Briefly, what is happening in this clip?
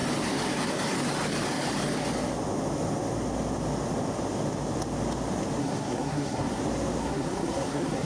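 Wind blowing on the microphone over the rush of choppy sea water around a moving boat.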